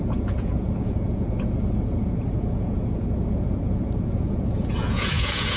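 Low steady rumble inside a car, with a few faint clicks. About four and a half seconds in, a louder hissing slurp of water and air sucked through a straw from a nearly empty tumbler of ice water.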